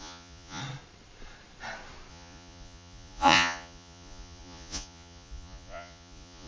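A man's heavy, strained breathing during a seizure, broken about three and a half seconds in by one short, explosive vocal gasp that falls in pitch. A single sharp click comes about a second and a half later.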